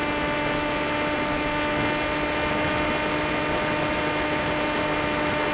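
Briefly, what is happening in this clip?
Electric motor and propeller of an FPV model aircraft, heard from its onboard camera: a steady whine over wind rush.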